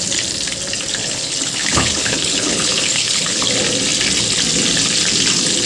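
Prawn-masala-coated egg balls deep-frying in hot oil, a steady sizzle with fine crackling.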